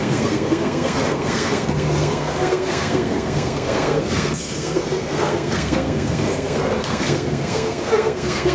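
Loaded grain hopper wagons of an SSR grain train rolling past: a steady rumble of steel wheels on rail with repeated clacks over the rail joints. A thin high wheel squeal comes in about halfway.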